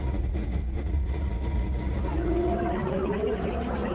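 Steady low rumble of a moving electric train. About two seconds in, several whining motor tones start rising in pitch as it accelerates.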